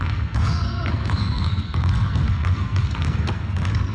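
Basketballs bouncing on a hardwood gym floor in irregular thuds, with a few short high-pitched sneaker squeaks.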